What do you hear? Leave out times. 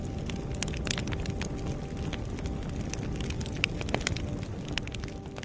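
Wood fire crackling, with frequent sharp pops and snaps of varying loudness over a steady hiss.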